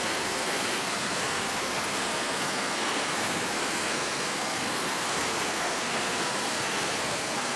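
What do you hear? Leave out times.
Whitewater rapids rushing steadily.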